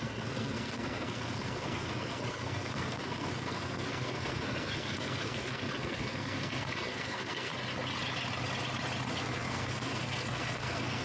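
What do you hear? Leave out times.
Motorcycle engine of a tricycle running steadily, heard from inside its sidecar while riding, with a few sharp knocks and rattles from the cab along the way.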